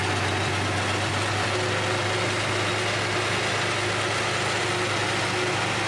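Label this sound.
car engine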